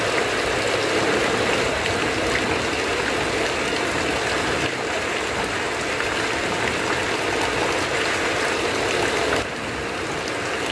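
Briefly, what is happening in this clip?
Heavy rain falling steadily on a tin roof, with water pouring off the roof edge, making a dense, even hiss.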